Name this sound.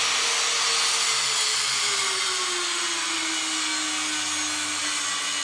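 angle grinder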